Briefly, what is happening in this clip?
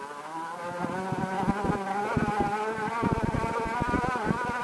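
A small engine revs up.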